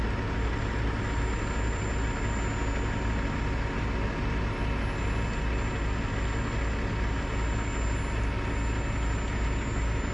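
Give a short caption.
Heavy diesel engines of a Kenworth dump truck and a CAT asphalt paver running steadily while the truck's raised box feeds the paver.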